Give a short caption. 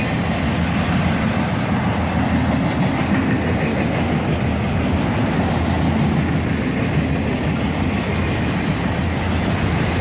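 CSX freight train of autorack cars rolling past close by.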